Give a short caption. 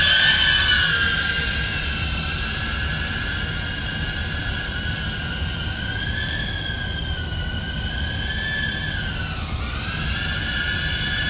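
Tank95-HD 2-inch FPV quadcopter's motors and propellers whining in flight, the pitch rising and falling with the throttle.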